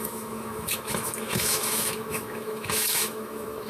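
Clear plastic food container being handled: a few sharp plastic clicks, the loudest about halfway through, and a short crinkling rustle about three seconds in, over a faint steady hum.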